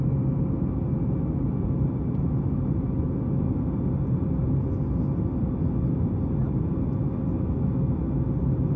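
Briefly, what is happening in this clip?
Steady cabin noise inside a Boeing 737-9 MAX: the deep, even rumble and rush of its CFM LEAP-1B engines and the airflow, with a faint steady tone running through it.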